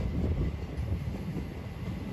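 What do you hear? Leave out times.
Freight train of empty grain hopper wagons rolling past close by: a steady, loud rumble of steel wheels on the rails.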